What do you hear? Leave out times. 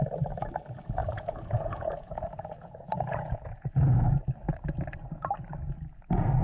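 Underwater sound picked up by a diver's camera: scattered clicks and snaps over a faint steady tone.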